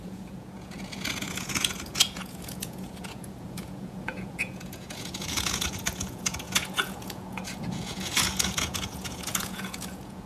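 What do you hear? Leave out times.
Knife blade shaving and carving flakes off an old bar of soap.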